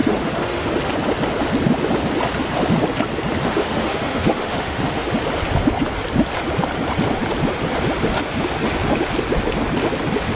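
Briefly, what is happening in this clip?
Shallow stream of milky-white water rushing and splashing over a sulfur bed.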